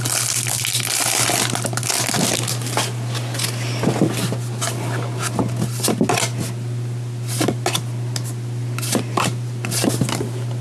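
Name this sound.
trading cards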